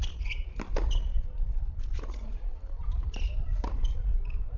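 Tennis ball bounced several times on a hard court, sharp separate thuds at an uneven pace, as a player readies to serve, over a steady low rumble and faint voices.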